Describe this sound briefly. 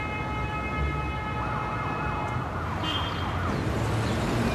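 City street traffic: a steady rumble of vehicles.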